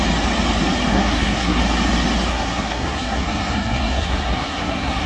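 Steady rushing roar of the Kravice waterfall, a continuous even noise with a deep low rumble.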